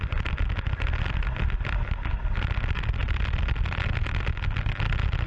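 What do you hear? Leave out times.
Racing kart engine running hard through a lap, heard from a camera mounted on the kart, with a steady low rumble and rushing noise and no let-up.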